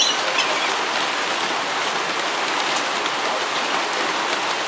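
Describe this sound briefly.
Heavy rain falling steadily.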